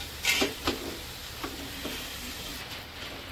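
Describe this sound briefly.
Bread slices frying in milk in a nonstick pan, with a steady sizzle. A few sharp metal clinks.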